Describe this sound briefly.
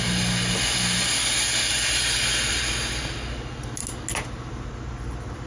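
Steam hissing steadily from a steamer over a low hum.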